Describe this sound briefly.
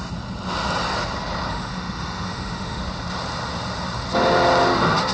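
Shortwave static hissing from the Yewrich YU-RU8 portable receiver's speaker as its analog tuning knob is turned across the 19 metre band.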